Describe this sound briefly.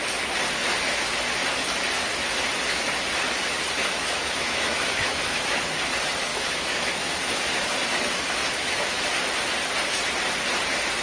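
Steady rain falling on a corrugated zinc roof: an even, unbroken hiss made of countless small drop impacts on the metal sheets.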